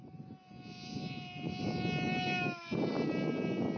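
TekSumo flying wing's electric motor and propeller whining as it passes low, the pitch gliding down as it goes by. Wind rumbles on the microphone and grows louder through the pass.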